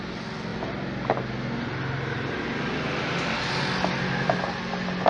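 Plastic parts of a wet/dry vacuum clicking and knocking as the float cage is handled and fitted over the motor housing, two sharp clicks close together near the end. Under it, a steady background noise with a low hum swells and fades around the middle.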